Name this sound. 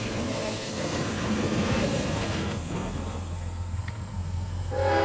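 train horn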